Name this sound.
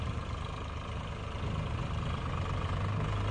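tractor engine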